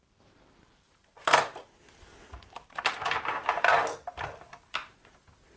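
Clatter of small hard objects and test leads being handled on a workbench. A sharp knock comes about one and a half seconds in, then a run of rattling and clicking, and a few last clicks near the end.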